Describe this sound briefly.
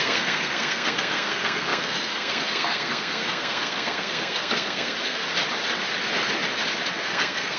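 Hail falling with heavy rain, a loud steady clatter with scattered sharp ticks of hailstones striking hard surfaces.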